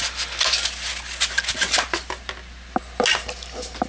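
Cardboard box and its packaging being handled as a hot sauce bottle is taken out: light rustling with a few scattered clicks and knocks, the loudest about three seconds in.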